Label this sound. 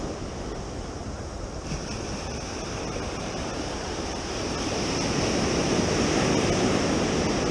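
ocean surf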